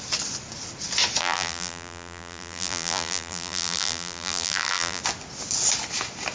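Paper rustling as the pages, tags and cards of a handmade paper journal are handled and a page is turned: a few short rustles, the loudest about four and a half seconds in.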